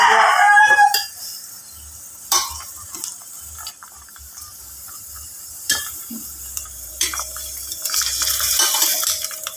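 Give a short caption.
Battered eggplant slices sizzling in hot oil in a stainless steel pan.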